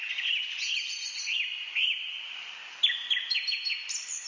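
Small songbirds chirping: a steady run of short, quick up-and-down notes, with a busier, sharper burst of chirps about three seconds in.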